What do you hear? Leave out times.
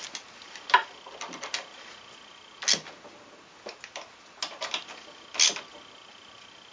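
Irregular metallic clicks and clinks of a hand tool working on the differential housing of a John Deere 300-series garden tractor's rear axle, some single and some in quick runs.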